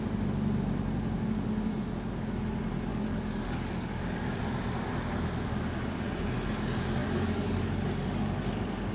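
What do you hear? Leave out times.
Steady engine hum and road noise heard inside a moving car's cabin, swelling now and then.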